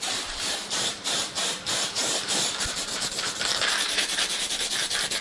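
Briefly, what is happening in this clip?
Aerosol spray-paint can hissing in a run of short bursts.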